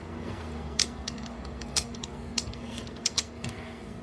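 Steel sockets clinking, about five sharp metal clicks at uneven intervals, as sockets are picked out and handled while the right size for the rotor bolts is sought.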